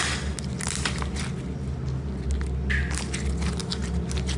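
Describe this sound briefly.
Gold glitter slime being squeezed, folded and stretched by hand, giving sharp, irregular clicks and pops in quick clusters, with soft squishing in between.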